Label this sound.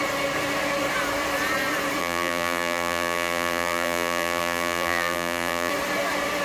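machine hum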